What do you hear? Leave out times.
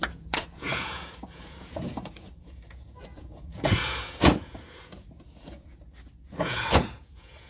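Hammer striking a steel pry bar wedged into the old transaxle axle seal, to drive it in and pry the seal out.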